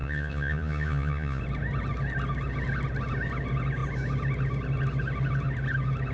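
A spinning reel being cranked steadily, its dry gears giving a rough, squeaky grinding: the reel needs grease. A steady low hum runs underneath.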